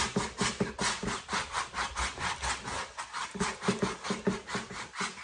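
Large blending brush scrubbing back and forth over a gesso-primed canvas to wet it with a little water: a quick, even run of bristly rubbing strokes, several a second.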